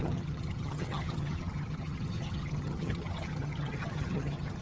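Outboard motor running steadily at slow trolling speed, a low hum, with water trickling and sloshing along the boat's hull.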